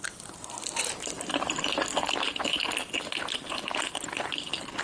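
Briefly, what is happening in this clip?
Close-miked biting and chewing of fries smothered in sauce and melted cheese, a steady run of short mouth clicks.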